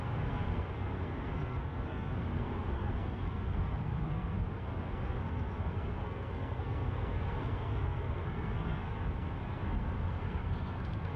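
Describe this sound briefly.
Steady low rumble of harbour background noise while a large tanker moves slowly past.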